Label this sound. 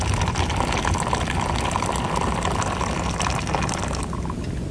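pouring water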